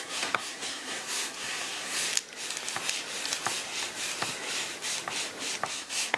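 Heated plate of a Cricut Hat Press being slid back and forth under light pressure over butcher paper on a cap: a papery rubbing and scraping in repeated strokes, with a few small clicks.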